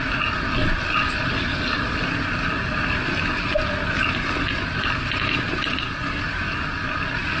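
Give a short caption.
Steady rolling and road noise of a bicycle ride, with a few short sharp knocks.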